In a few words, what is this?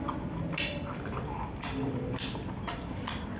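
steel bowl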